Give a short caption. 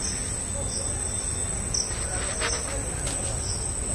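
Insects trilling in a steady high-pitched drone.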